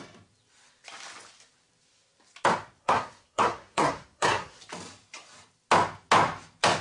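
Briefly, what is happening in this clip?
Hammer blows on a wooden block held against the diagonal brace of a timber gate frame, knocking the brace into its joint.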